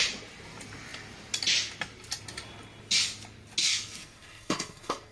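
Short scratchy rasps, about four of them spaced a second or so apart, from a finger rubbing at the dirt and soot caked in the ports of a Chevrolet Tavera diesel engine's head, then two sharp metal knocks near the end, over a low steady hum.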